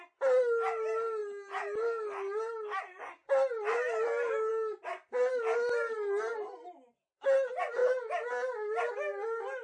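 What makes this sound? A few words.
dog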